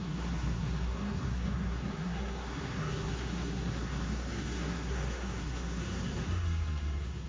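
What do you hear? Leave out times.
Engine of a Cub Cadet Pro X 600 stand-on mower running with a steady hum.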